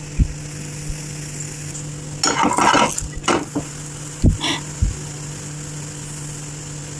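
Kitchen sounds at a non-stick frying pan where a pancake cooks on a low gas flame: a steady low hum, with a short burst of clattering and scraping about two seconds in and a few single knocks over the next two seconds.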